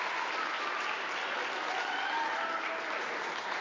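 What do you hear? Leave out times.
Crowd applauding, with a few voices calling out over the clapping.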